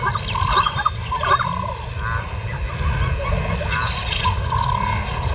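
Lions of a pride growling low as the big male moves among the lionesses and cubs, with short higher-pitched calls scattered over the growling.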